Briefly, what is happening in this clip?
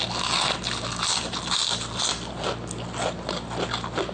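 Close-miked eating by hand: chewing and biting crisp fried food. Soft chewing clicks run throughout.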